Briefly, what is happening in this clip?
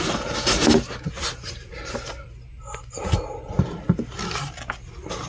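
Pages of a comic book being flipped and handled by hand: a run of paper rustles and light scrapes.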